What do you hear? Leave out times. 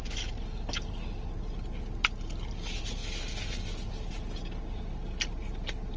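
Steady low rumble of a car running, heard inside the cabin, with a paper napkin rustling and small scattered clicks of eating.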